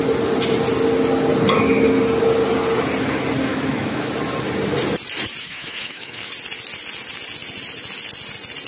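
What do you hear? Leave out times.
Robot-held MIG (gas-shielded wire-feed) welding arc.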